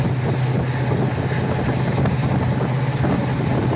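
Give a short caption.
Passenger train running at speed, heard from inside a moving coach: a loud, steady rumble of wheels on the rails with irregular clacks over the rail joints.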